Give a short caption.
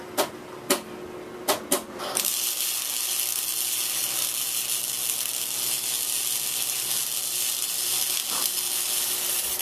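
Arc welder: a few sharp clicks.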